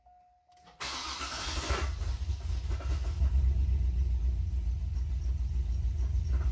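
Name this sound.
car engine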